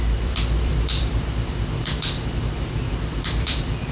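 Six short, sharp clicks in three close pairs, spread over a few seconds, over a faint steady low hum.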